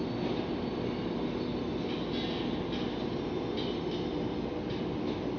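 JNR 115-series electric train running away over curved track, a steady rumble and hum with several short, high-pitched wheel squeals.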